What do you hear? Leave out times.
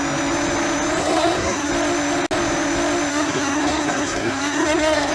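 Racing quadcopter's brushless motors and propellers, heard from its onboard camera: a loud, buzzing whine whose pitch wavers up and down as the throttle changes.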